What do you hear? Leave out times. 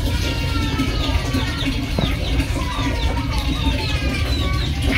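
Birds chirping in a quick run of short, falling calls over a steady low background noise.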